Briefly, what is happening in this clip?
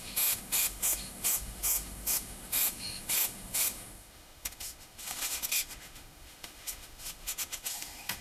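Aerosol can of metallic spray paint shaken.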